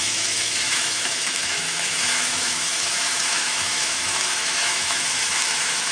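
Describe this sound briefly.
Onions and ginger sizzling in hot oil in a cast-iron pot.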